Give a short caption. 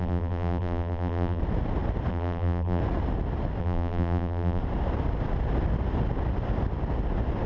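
Steady low rumble of wind buffeting and road noise in an open-top convertible cruising at highway speed.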